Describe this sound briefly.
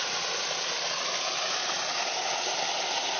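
Small waterfall pouring over a rock ledge into a river pool: a steady rush of falling, splashing water.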